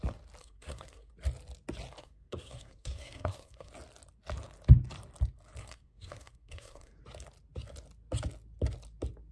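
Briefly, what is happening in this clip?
Wooden spoon mixing a thick lentil paste with chopped onion, coriander and chili in a bowl, in irregular strokes.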